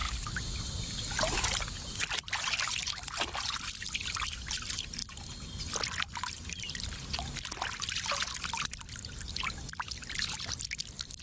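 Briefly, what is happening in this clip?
Water trickling and splashing as a freshly cleaned snook is rinsed by hand.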